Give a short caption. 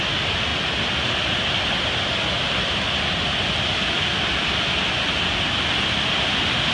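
River waterfall.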